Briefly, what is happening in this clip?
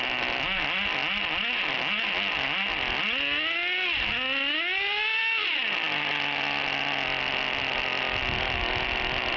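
Exceed Infinity nitro RC truck's small two-stroke glow engine running steadily as it warms up, with a high, buzzy idle.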